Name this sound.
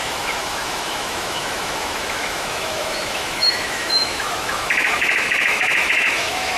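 bird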